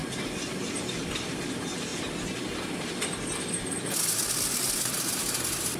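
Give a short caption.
Electric arc welding a steel chain onto steel profiles.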